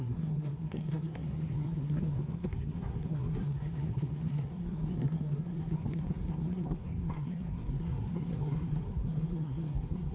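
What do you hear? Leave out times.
Wind rushing over an action camera's microphone, mixed with the rumble of mountain-bike tyres rolling fast over a slushy, snow-patched dirt road. It is a steady, unbroken noise.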